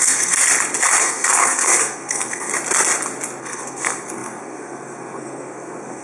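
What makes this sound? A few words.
foil wrapper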